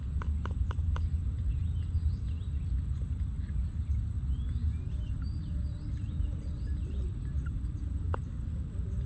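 Outdoor rural ambience: a steady high insect drone with scattered bird chirps over a low rumble. A few short clicks come in quick succession about half a second to half a second in, and one more near the end.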